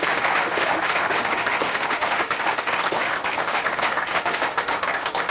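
A small group applauding: many quick hand claps mingling into a steady patter that thins out near the end.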